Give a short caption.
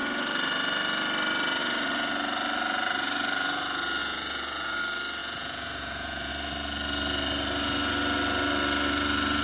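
Radio-controlled scale model of a Boeing Vertol 234 tandem-rotor helicopter in flight: a steady high-pitched whine of its drive and rotors, swelling and easing slightly as it manoeuvres.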